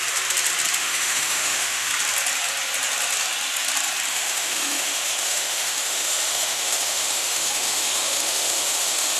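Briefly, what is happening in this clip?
TOMIX N-gauge 209 series 2100 model train running on plastic track: a steady mechanical whir from the motor and wheels, with fine rapid clicking.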